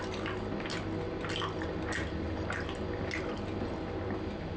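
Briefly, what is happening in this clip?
Close-up wet chewing of a shawarma.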